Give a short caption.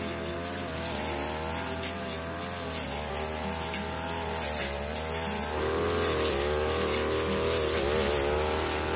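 Backpack brush cutter's 42cc engine running at high revs, its pitch dipping and recovering as the blade cuts through tall, thick grass.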